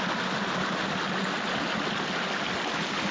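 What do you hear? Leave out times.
Shallow river water rushing over rock ledges at the top of a small waterfall.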